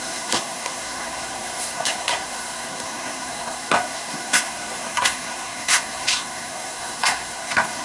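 Scattered sharp clicks and light knocks, about a dozen, the loudest about three and a half seconds in, over a faint steady hiss: a plastic food container being handled and set aside, then a metal spoon tapping and scraping in a stainless steel tray of sauce.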